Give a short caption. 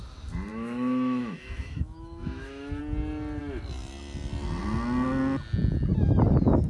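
Beef cows in a herd mooing again and again, long drawn-out moos that overlap.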